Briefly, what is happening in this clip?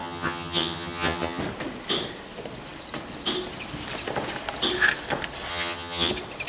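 Seven-day-old corncrake chicks calling while feeding.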